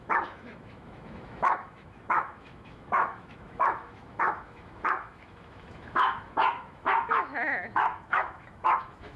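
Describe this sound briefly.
Dogs barking.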